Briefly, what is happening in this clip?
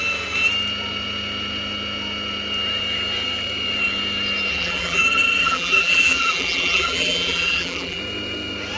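Hydraulic pump and motors of a radio-controlled Hitachi 870 LCH scale model excavator running, a steady high whine throughout.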